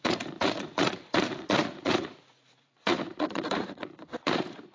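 A rapid series of sharp knocks, about three a second, as a wooden stake is pounded down into the top of a plastic folding table, with a pause of about a second partway through.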